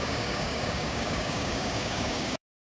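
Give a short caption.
Waterfall on the Big Sioux River, a steady rushing roar of falling water with a heavy low rumble, starting and cutting off abruptly.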